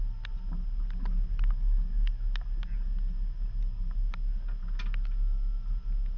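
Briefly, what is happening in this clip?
Steady low rumble of a small fishing boat at sea, with scattered sharp knocks and clunks of gear and the catch being handled on the aluminium deck.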